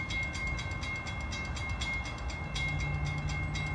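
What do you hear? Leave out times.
Railroad grade-crossing warning bell ringing in rapid, evenly spaced strikes, the signal that a train is approaching the crossing.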